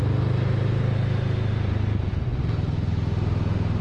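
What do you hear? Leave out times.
Honda Rebel 500's parallel-twin engine running as the motorcycle rides along, with wind rush on the microphone.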